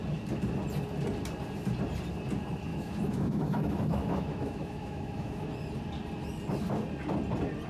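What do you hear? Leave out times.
Kawasaki–Kinki Sharyo C151 metro train running out of the station on an elevated track, with the steady rumble of wheels on rail. Its permanent-magnet synchronous traction motors give a thin steady whine over the rumble, and there are scattered clicks from the wheels over the rail.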